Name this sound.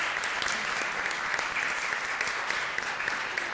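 audience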